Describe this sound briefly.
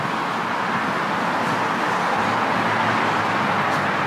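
Steady rush of road traffic from passing cars, slowly growing a little louder.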